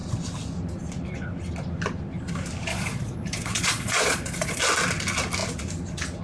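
Foil trading-card pack wrapper being torn open and crinkled, with two louder tearing rips about a second apart around four seconds in, amid lighter rustling of the cards.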